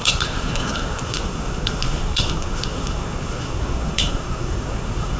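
Small, light metallic clicks of a hex key turning and seating a screw in a SIG P229 pistol frame, a few scattered clicks with the sharpest about three and a half seconds in.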